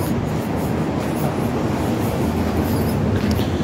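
Urban street ambience at night: a steady low city hum, with a few faint, short, high squeaky chirps now and then.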